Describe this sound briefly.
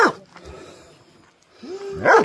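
A dog barking, four short sharp barks, upset at a person swinging on a swing.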